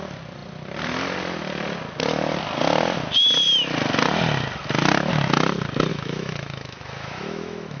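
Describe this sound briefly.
Enduro dirt-bike engines revving hard and passing, rising and falling several times. Two high, clear whistle-like tones cut through.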